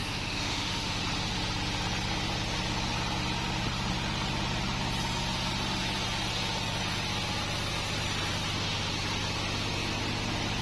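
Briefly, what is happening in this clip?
Band sawmill running steadily, belt-driven by a stationary engine.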